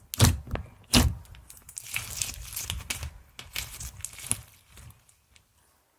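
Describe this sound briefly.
Glittery clear slime, mixed with makeup and glitter, being poked and pressed with the fingers.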